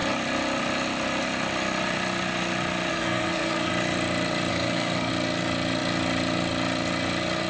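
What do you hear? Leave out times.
Wilesco D24 model steam engine running steadily, belt-driving a small stepper-motor generator: a continuous mechanical running and rattling with a whine that drifts slightly up and down in pitch. The exhaust is not chuffing.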